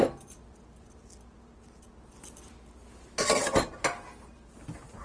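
A sharp metal clink about a third of half a second in, then a short run of clattering knocks about three seconds in. This is a stainless steel potato ricer being knocked against a glass bowl and put down.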